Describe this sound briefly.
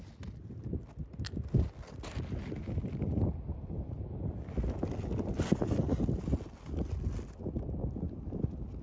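Boots crunching over a shingle beach, pebbles clicking and shifting underfoot.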